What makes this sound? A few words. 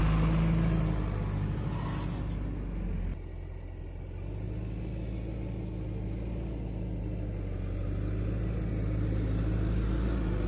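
tractor engine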